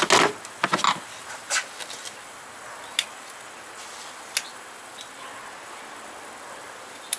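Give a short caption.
Scattered sharp clicks and clanks of hand tools and parts being handled and set down in a car's engine bay.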